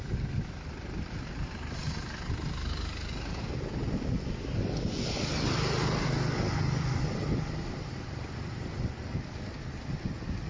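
Road traffic: a steady engine rumble and tyre noise, with a vehicle passing close about five seconds in, its engine hum swelling and then easing off.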